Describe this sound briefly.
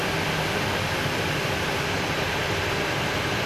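Steady cockpit noise of an Airbus A320 descending on approach.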